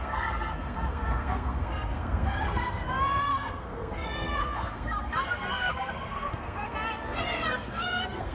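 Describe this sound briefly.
Several high-pitched voices calling out and squealing over one another, over a steady low rumble.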